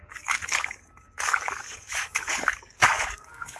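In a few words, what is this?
footsteps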